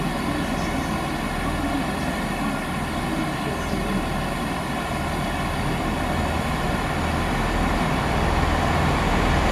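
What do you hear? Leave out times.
Loco-hauled passenger train running over pointwork: a steady mechanical hum and rumble with a whine of several held tones. It grows a little louder.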